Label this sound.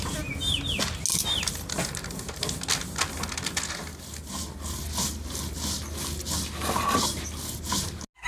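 rooster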